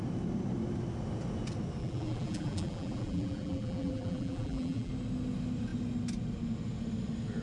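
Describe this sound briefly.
Learjet 45XR heard from inside the cockpit on its landing rollout: a loud, steady rumble of the wheels and airframe on the runway, with a turbine whine from its Honeywell TFE731 turbofans falling slowly in pitch as the engines spool down and the jet slows.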